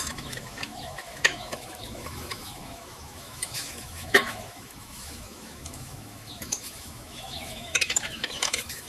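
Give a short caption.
Allen key and spanner clinking and scraping on a dirt bike's rear brake pedal pivot bolt as the bolt is undone: scattered sharp metallic clicks and taps.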